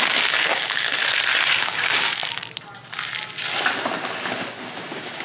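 Clear plastic wrapper crumpled close to the microphone: a loud crinkling that starts suddenly, eases off near the halfway point and comes back in a second bout.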